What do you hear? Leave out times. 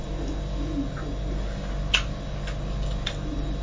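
Steady low room hum with a few light clicks and ticks as a metal loaf tin is handled and turned.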